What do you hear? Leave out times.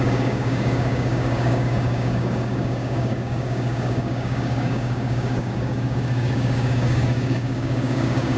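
EMD F40PH diesel locomotive's engine running with a steady low drone as it pushes a commuter train away, along with the train's rumble on the rails.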